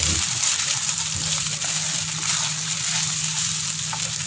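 Noodles and vegetables sizzling in a frying pan while a wooden spatula stirs and tosses them, with faint scrapes and a steady low hum underneath.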